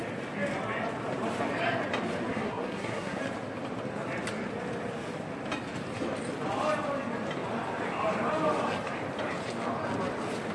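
Footsteps of a large group of throne bearers walking forward in short, quick steps under a processional throne, with low voices murmuring, echoing in the cathedral.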